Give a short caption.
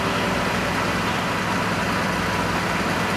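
Heavy fire-truck engines running steadily, a low hum with a faint steady whine over it.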